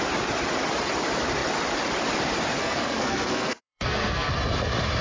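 A steady rushing noise that cuts out for a moment about three and a half seconds in. After the cut comes a deeper, rumbling rush of brown floodwater surging down a street.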